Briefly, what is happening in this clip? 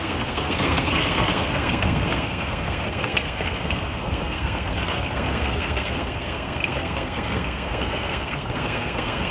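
Heavy rain pelting a motorhome, heard from inside the cab: a steady hiss of drops on the windshield and body.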